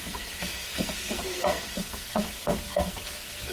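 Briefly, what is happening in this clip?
Meat sizzling in a nonstick wok over a gas flame, stirred with a wooden spatula that clicks and scrapes against the pan every so often.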